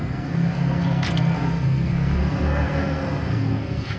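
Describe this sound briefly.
A motor vehicle engine running close by.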